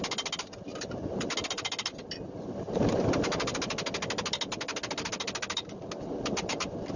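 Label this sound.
hammer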